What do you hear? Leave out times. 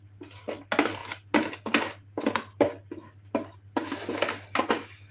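A utensil clinking, knocking and scraping against a mixing bowl as cake batter is poured onto a baking tray: an irregular run of quick clicks and knocks, with a steady low hum underneath.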